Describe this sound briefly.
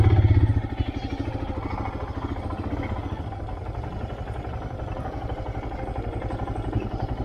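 Motorcycle engine running steadily while riding over a rough, unpaved track.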